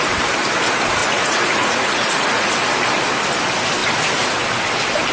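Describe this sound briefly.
Heavy rain falling steadily, a dense hiss with scattered sharp ticks of single drops.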